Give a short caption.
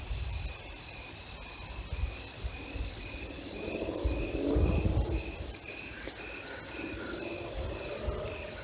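Night insects, crickets or katydids, chirping in a steady, regular rhythm at two pitches.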